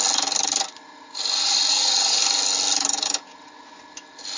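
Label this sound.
wood lathe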